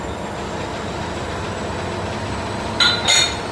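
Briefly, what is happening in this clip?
Steady low kitchen hum.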